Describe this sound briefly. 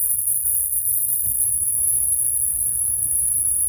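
Insects trilling steadily and high-pitched, over a constant low rumble.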